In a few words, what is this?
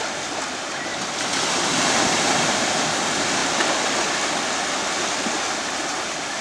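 sea waves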